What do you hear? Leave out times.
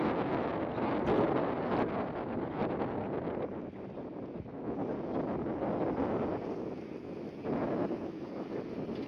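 Wind blowing across the microphone in gusts, rising and falling in strength.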